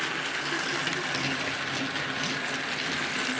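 Battery-powered TrackMaster Flying Scotsman toy engine running steadily along plastic track: a constant motor whirr and wheel rattle.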